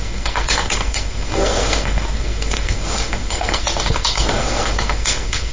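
Typing on a computer keyboard: a quick, irregular run of faint key clicks over a low steady hum.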